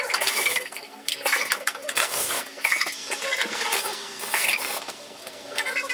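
Hand ratchet wrench clicking in uneven runs with short pauses as it loosens the fan shroud bolts, with metal tool clinks.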